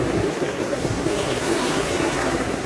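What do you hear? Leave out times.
Surf washing in over a shallow rocky shore: a steady rushing wash of breaking waves that swells a little now and then, with wind on the microphone.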